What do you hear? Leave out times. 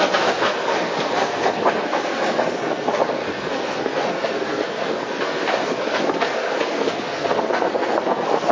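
Electric suburban train (elektrichka) running, heard from the carriage window.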